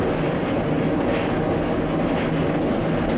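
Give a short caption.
Tram running on its track: a steady rumble of wheels on rail under a low electric motor hum, with a few knocks as the wheels cross rail joints.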